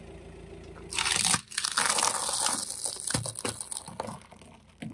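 Car tyre crushing plastic buckets filled with orange balls and dry pasta: a loud burst of plastic cracking and crunching starting about a second in, followed by scattered snaps and crackles that thin out and fade near the end.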